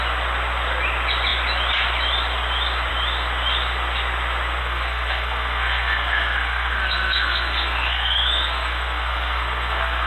Santa Marta (Distrito Turístico Cultural E Histórico), Magdalena, Colombia - Mirando la avenida escuchando el Mar
Soundscape de cuando vivía en Santa MArta